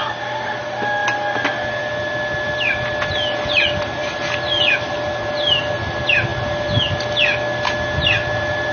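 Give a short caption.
Chickens calling: scattered short falling peeps through the first part.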